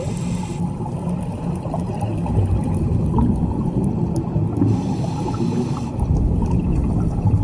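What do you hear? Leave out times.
Underwater scuba breathing.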